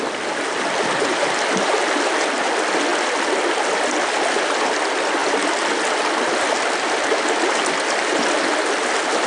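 Shallow rocky creek rushing steadily over and between boulders.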